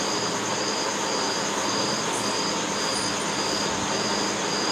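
A cricket chirping steadily, about two short high chirps a second, over a constant background hiss.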